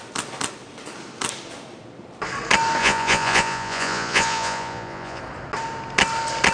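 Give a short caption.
Airsoft guns firing: sharp single clicks and quick strings of shots.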